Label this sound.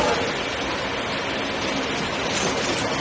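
metal parts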